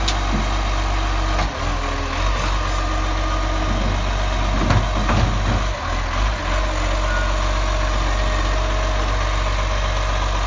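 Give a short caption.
Side-loading garbage truck's diesel engine idling steadily, with a few sharp clanks scattered through.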